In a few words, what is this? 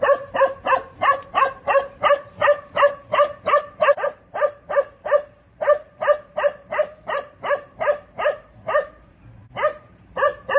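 dog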